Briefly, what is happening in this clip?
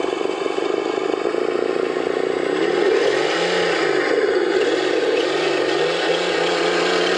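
Simulated engine sound from a SENSE Innovations ESS-One+ sound module in an Axial SCX10 RC crawler, played through the module's speaker.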